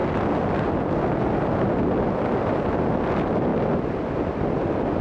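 Loud, steady wind noise from airflow buffeting an action camera's microphone on a pole mount, in flight under a tandem paraglider.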